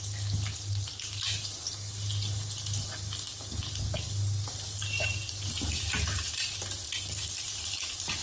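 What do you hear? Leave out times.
Eggs frying quietly in oil in a nonstick pan, with a wooden spatula scraping and tapping against the pan as they are broken up and scrambled. A low steady hum runs underneath.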